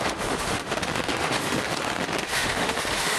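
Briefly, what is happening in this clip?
Wooden roller coaster train running fast along its wooden track, with continuous rattling and rumbling mixed with heavy wind buffeting the microphone.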